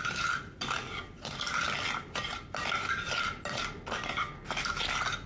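A spoon stirring brown sugar into salted water in a glass mixing bowl, scraping against the glass in repeated strokes about two a second, mixing to dissolve the sugar.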